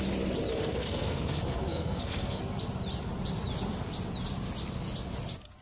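A bird calling in a fast series of short, falling chirps, about three a second, over a loud low rumble. Both cut off suddenly near the end.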